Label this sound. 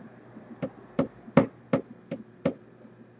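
clicking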